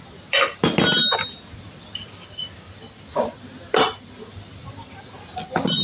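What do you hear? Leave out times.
Metal hand tools and parts clinking against a Mitsubishi Minicab engine's cylinder head as it is taken apart by hand.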